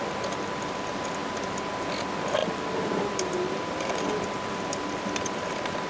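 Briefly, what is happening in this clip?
Small parts of a CNC machine being handled and fitted by hand: scattered clicks and light rattles.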